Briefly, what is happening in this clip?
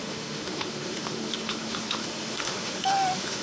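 Close-up eating noises as people chew and pick apart cooked soft-shelled turtle meat by hand: irregular wet clicks, smacks and small cracks. A thin steady high tone runs underneath.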